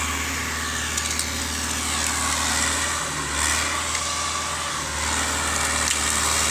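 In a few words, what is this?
skidder engine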